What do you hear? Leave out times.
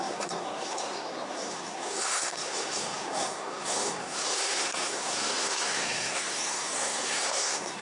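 Baitcasting reel (Shimano Calcutta Conquest DC 200) being wound in with a steady buzzing hum.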